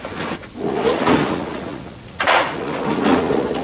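Wooden sliding door rolling along its track, with one sharp knock about two and a half seconds in.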